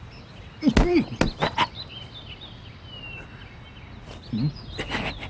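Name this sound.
knock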